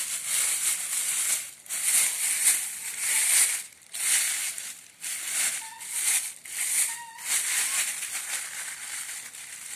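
Repeated bursts of crinkly rustling and crackling, each under a second long, with short gaps between them.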